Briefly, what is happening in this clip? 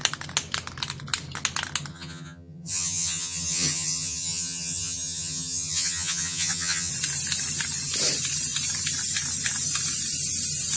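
Aerosol spray-paint can spraying onto a sheet-metal stove top.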